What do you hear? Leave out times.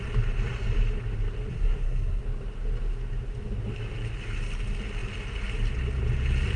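Jeep Wrangler TJ's 4.0-litre straight-six running steadily as the Jeep drives along a dirt track, a low rumble of engine and tyres heard from a camera on the body.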